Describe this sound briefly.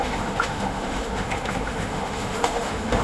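Chicken stew in coconut milk simmering in a pan, bubbling softly with many small pops over a faint steady hum.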